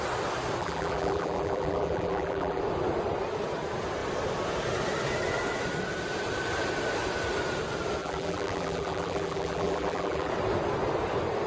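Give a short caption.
Steady rush of airflow over a glider-mounted camera's microphone as a hang glider flies, with a faint thin whistle that slowly wavers in pitch.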